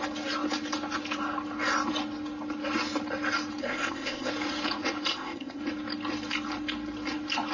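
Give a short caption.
Close-miked chewing with wet lip smacks and mouth clicks coming irregularly, over a steady hum.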